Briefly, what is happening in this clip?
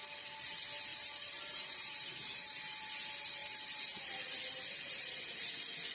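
Gas brazing torch flame hissing steadily while the copper discharge and suction lines are brazed onto a replacement refrigerator compressor.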